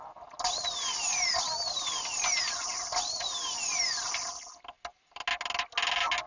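A high steady hiss with three falling whistles about a second apart, then a few sharp taps of a hammer on the wooden cabinet-door frame near the end.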